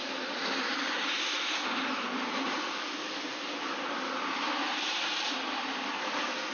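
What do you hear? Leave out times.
Single-disc rotary floor scrubber running on a soapy shag rug.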